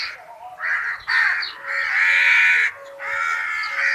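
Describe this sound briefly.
Crows cawing repeatedly, mixed with dense, rapid high chirping from small birds.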